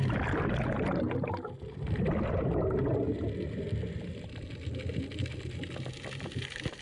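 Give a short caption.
Scuba diver breathing underwater through a regulator.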